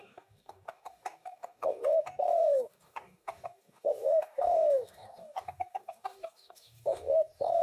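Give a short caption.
Spotted dove cooing.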